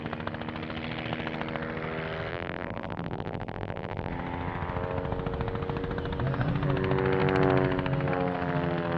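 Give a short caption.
One Design aerobatic propeller plane flying a display.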